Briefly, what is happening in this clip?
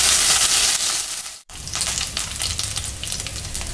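Curry leaves and crushed ginger sizzling in hot oil in a nonstick kadai as they are stirred with a wooden spatula.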